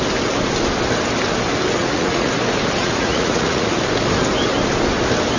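A faint, steady hiss of background ambience, with a few faint short high chirps in the second half.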